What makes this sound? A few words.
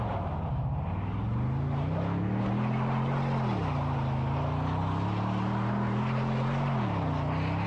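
car engine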